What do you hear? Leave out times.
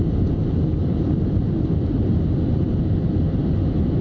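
Cabin noise of a Boeing 737-300 at takeoff power, heard from a window seat over the wing: a steady, deep rumble of its CFM56-3 turbofan engines and rushing air as the jet lifts off the runway and climbs out.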